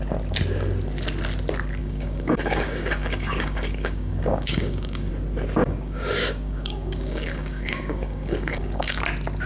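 Close-miked eating: bites and chewing of tandoori chicken and noodles, with many short, sharp crunches and wet mouth sounds at irregular moments. A faint steady hum runs underneath.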